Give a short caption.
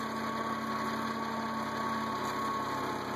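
International Cub tractor's four-cylinder engine running steadily at low speed while pulling cultivators through the soil.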